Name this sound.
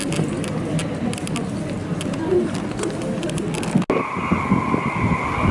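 wind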